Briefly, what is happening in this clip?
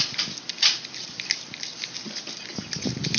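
Prairie dog chewing a carrot.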